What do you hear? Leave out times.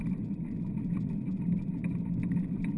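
Steady rumble of a wheeled dog rig rolling over wet beach sand as it is pulled by a team of four sled dogs, with scattered light rattles.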